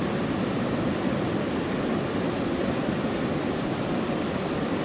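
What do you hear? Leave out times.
Steady rushing of ocean surf breaking on a sandy beach.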